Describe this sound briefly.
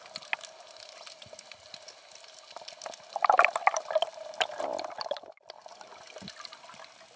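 Water sounds as heard underwater.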